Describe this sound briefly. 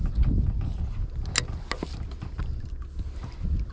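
Wind buffeting the microphone over water sloshing around a small boat, with a few sharp clicks and knocks from handling.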